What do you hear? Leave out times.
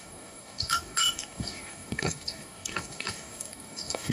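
Eating rice by hand: fingers mixing and scooping rice and curry on a ceramic plate, with many small clicks, clinks and chewing sounds.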